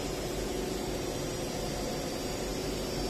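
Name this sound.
spinning machinery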